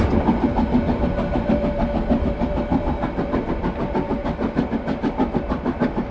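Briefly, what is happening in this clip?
A narrow-gauge train hauled by a Harz Class 99.23–24 2-10-2T steam locomotive pulling away into the distance. A fast, even rhythmic beat fades steadily as it goes.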